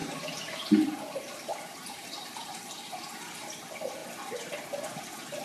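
Black plastic bucket knocked about on the grass by a puppy pushing it with its head: two sharp knocks about a second apart, the second with a short ringing tail, then only faint scuffling.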